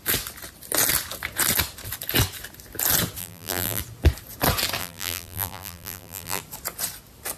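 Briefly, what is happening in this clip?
Sticky slime worked by hand: a run of short wet clicks and crackling pops as it is pressed, pulled and stretched.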